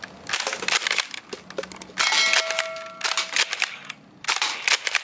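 Nerf Elite 2.0 Commander blaster firing foam darts at a row of targets: several quick, sharp shots in clusters, along with the clatter of hit cans and targets being knocked down.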